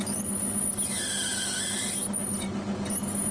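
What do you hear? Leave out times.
Metal lathe running.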